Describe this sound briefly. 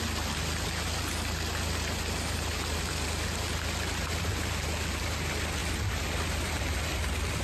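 Water from a small spring-fed waterfall splashing steadily down mossy, fern-covered rock, an even, unbroken rush of falling water.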